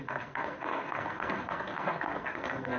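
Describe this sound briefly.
Small audience applauding.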